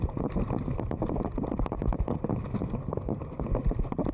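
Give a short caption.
Mountain bike rattling over a rough dirt singletrack: a dense, irregular run of knocks and clatters from the bike over the bumps, over a steady rumble of tyres on dirt.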